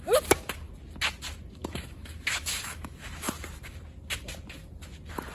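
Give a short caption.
Tennis rally: sharp strikes of rackets on the ball at irregular intervals.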